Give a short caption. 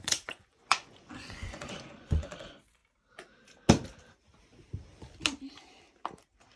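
Plastic drinks bottle being flipped and landing, knocking and clattering on a table and floor: about a dozen separate sharp knocks with handling noise between them.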